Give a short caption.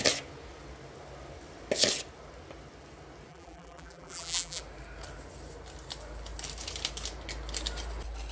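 A hand whisk stirring a milk-and-flour pudding mixture in a stainless steel pot, scraping and clinking against the metal.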